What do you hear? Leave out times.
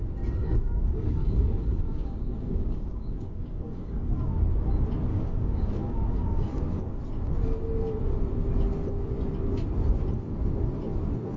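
Yutong Nova coach at highway speed, heard from the front of the cabin: a steady low engine and road rumble.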